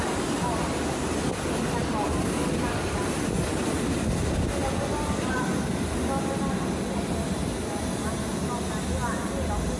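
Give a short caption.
Locomotive turntable turning with a steam locomotive on it: a steady low mechanical running hum.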